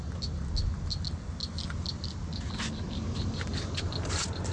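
Short high chirps repeating about three times a second over a steady low rumble, thinning out in the second half, where a few sharp handling clicks come in.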